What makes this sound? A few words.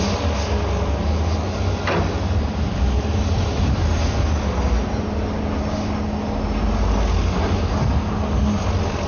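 excavator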